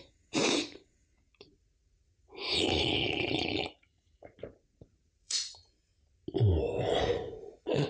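A man slurps coffee noisily from a mug for about a second and a half, after a couple of short breaths. A sharp click follows, then several throaty groans and sighs of relish after the sip.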